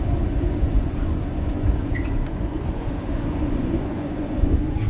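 Steady rumbling street noise from a bicycle ride through town traffic, with wind buffeting the microphone.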